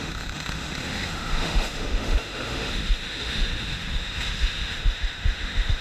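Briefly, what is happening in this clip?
Motocross dirt bike engine heard from on board, revving hard and dropping back again and again as it accelerates and shifts through the gears, with other dirt bikes running close ahead.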